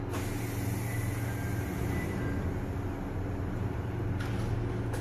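Chichibu Railway 5000-series electric train (ex-Toei Mita Line stock) standing at the platform, its onboard equipment humming steadily, with brief hisses of air near the end.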